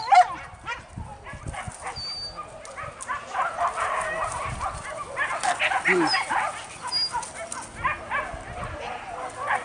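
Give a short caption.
Hunting dogs barking and yelping in clusters of quick, sharp barks.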